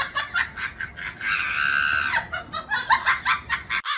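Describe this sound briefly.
Rapid run of short, high-pitched chirping, clucking animal calls.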